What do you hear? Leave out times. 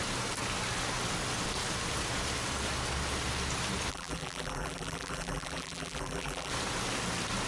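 Light rain falling steadily: an even hiss flecked with small scattered drop ticks, over a faint low steady hum.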